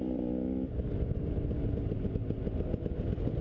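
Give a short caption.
Dirt bike engine ridden off-road.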